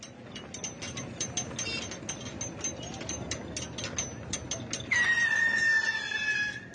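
Bull-drawn metal akhara rig, a spoked-wheel frame dragged around a central post, clanking and rattling with a steady run of clicks. About four and a half seconds in, a loud, high, drawn-out call lasts nearly two seconds, falling slightly in pitch.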